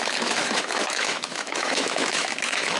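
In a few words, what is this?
packaging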